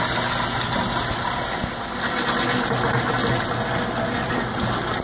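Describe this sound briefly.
Wet herbs and liquid poured from a plastic bucket into a mesh press bag in a stainless steel press basket.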